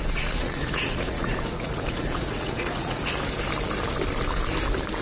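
Thin tangra fish curry with raw mango simmering in a pot on the stove, the broth bubbling with a steady hiss that swells at the start and again near the end.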